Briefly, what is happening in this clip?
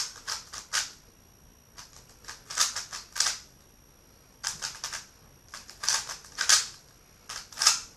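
A MoYu WeiLong GTS v2 M speedcube being turned fast during a timed solve.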